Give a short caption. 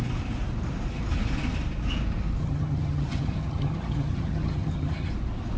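Engine and running noise of a KK-MJ26HF small route bus, heard from inside the cabin.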